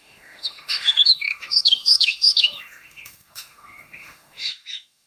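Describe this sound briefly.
Brown rock chat calling.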